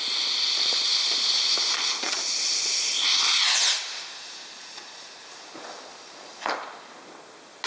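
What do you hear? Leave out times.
Firework rockets.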